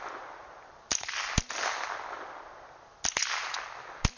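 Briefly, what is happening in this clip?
Two .22 LR rifles, a DPMS AR-type rifle with a Gemtech G5 suppressor and a GSG-5, firing single shots with the shooters taking turns.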